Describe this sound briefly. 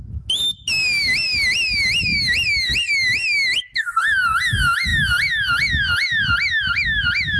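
A man whistling through his cupped hand in imitation of a VIP convoy vehicle's siren.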